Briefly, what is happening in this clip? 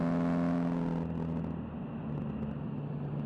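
Aerobatic biplane's piston engine and propeller running at high power, a loud steady drone whose pitch sags slowly through the manoeuvres.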